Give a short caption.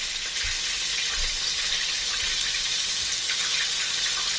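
Buttermilk-battered chicken pieces deep-frying in a pot of hot oil: a steady hiss with fine crackling.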